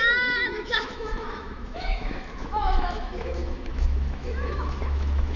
Schiltigheim, France - La cours de récréation - Part 2
Recorded by the children of Mermoz School in Strasbourg, using a parabolic reflector and Zoom H1 recorder, some children playing in the schoolyard afterschool.
28 January 2016, ~17:00